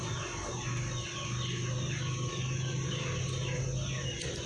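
Birds chirping in the background, many short falling calls repeated throughout, over a steady low hum.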